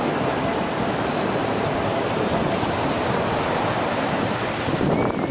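Ocean surf breaking on a beach: a steady, continuous wash of waves.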